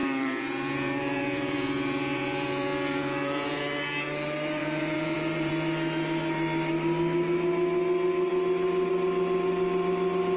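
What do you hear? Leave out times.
Electric woodworking machine running with a steady motor whine.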